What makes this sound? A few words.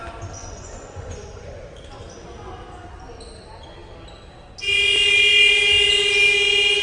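horn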